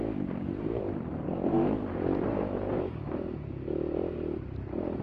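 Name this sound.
dirt bike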